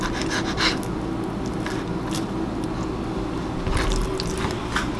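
Thin fillet knife slicing pin bones out of a raw white crappie fillet on a bamboo cutting board: soft, scattered scrapes and wet squishes, over a steady low hum.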